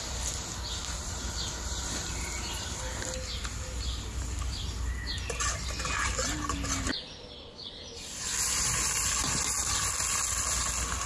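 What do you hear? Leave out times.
Rice sizzling in oil in an aluminium pot over a wood fire, with a metal spoon stirring and clicking against the pot.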